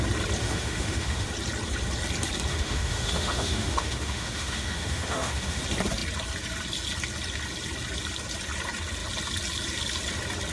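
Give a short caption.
Water running and splashing from a hose jet spraying onto a flooded wooden deck.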